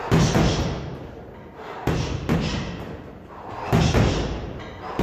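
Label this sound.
punching bag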